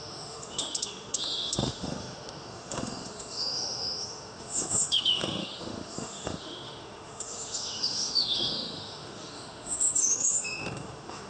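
Wild birds chirping and calling in short, scattered phrases, with a few soft taps in between.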